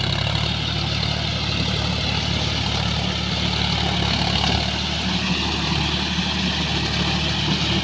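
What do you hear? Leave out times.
John Deere 5045D tractor's three-cylinder diesel engine running steadily under load while pulling a rotary tiller through wet paddy-field mud.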